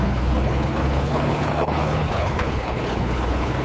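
Cummins X15N natural gas engine of a Peterbilt 579 running as the truck drives slowly, heard from inside the cab: a steady, diesel-like low engine note that changes pitch about two seconds in.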